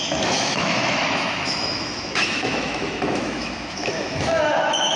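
Badminton rally: the shuttlecock is struck by rackets three times, about a second and a half apart, with short high squeaks of shoes on the court floor between hits. The hits echo in a large hall.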